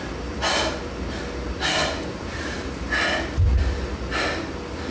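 A man breathing hard with the effort of single-arm dumbbell rows: four short, sharp exhalations about a second and a quarter apart. There is a soft low thud about two-thirds of the way through.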